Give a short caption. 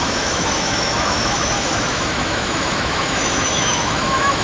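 Insects trilling.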